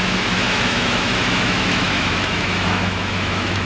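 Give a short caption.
Ford 5.4-litre Triton V8 of a 2005 F-150 idling steadily.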